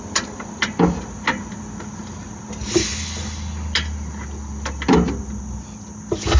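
Scattered metal clicks and knocks as a Detroit Diesel 8V71 two-stroke diesel is turned over slowly by hand for an inspection of its cylinder ports. A short hiss comes about two and a half seconds in and a dull thump near the end.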